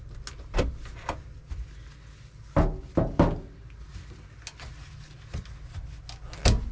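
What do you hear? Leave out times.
Knocks and clicks of trailer electrical plugs and air-line couplings being unplugged and handled at the truck's connection panel: a string of separate sharp clunks, a few of them loud, over a steady low hum.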